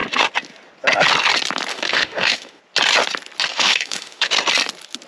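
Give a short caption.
Hand digging tool chopping and scraping into rocky, gravelly ground to dig out a metal-detector target.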